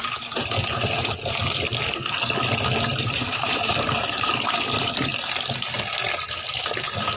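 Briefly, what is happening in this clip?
Kitchen tap running into a bowl of sliced vegetables in a sink while they are rinsed by hand, water splashing steadily.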